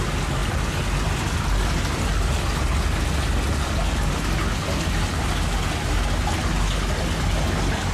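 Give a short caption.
Hot-spring water pouring and splashing steadily into an open-air rock bath, a continuous even rush of water.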